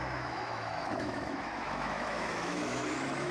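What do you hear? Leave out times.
Two American conventional semi-trucks with open exhaust stacks pulling away one after the other. Their diesel engines rise in pitch through each gear and drop back at every upshift.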